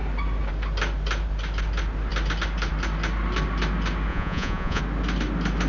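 Typewriter being typed on: quick, irregular keystrokes, about six or seven a second, starting about half a second in, over a steady low hum.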